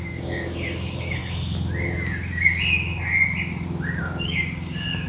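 A songbird singing, a run of quick chirping and warbling notes, over a low steady background hum.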